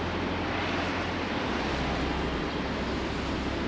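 Steady city street noise: the even rush of traffic on a wide avenue, with a low rumble underneath.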